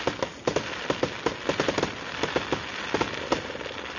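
Fireworks display: a dense, irregular run of sharp pops and cracks from bursting shells.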